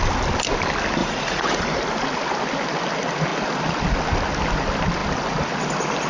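Shallow creek water running over stones, a steady rush, with a single sharp click about half a second in.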